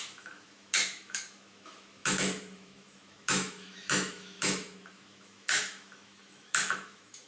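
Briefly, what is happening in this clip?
Wood chisel pushed by hand, paring and scraping out a shallow recess for a door lock's strike plate in a wooden door jamb. About two dozen irregular strokes: some longer shaving scrapes and some short sharp cuts.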